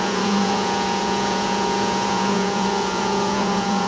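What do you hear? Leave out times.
CNC milling machine cutting a pocket with an end mill under flood coolant: a steady cutting hum with a constant low tone and higher whines, over an even hiss from the coolant spray and flying chips.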